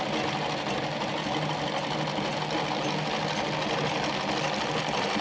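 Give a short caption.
Treadle-driven Singer 319K zigzag sewing machine running steadily, sewing a decorative pattern set by a disc cam.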